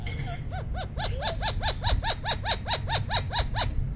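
Indian ringneck parakeet giving a rapid run of short, identical calls, about six a second, growing louder as it goes.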